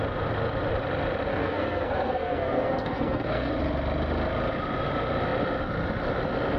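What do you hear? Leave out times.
Yamaha Factor 150 motorcycle's single-cylinder four-stroke engine running while riding, under steady wind and road noise, its pitch rising and falling a few times as the speed changes.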